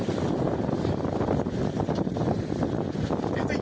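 Wind buffeting the microphone on an open boat at sea: a loud, uneven rumble with the rush of the sea behind it.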